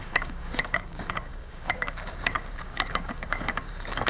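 Irregular sharp mechanical clicks and knocks, one to three a second, over a steady hiss, with a quick cluster of them about three and a half seconds in.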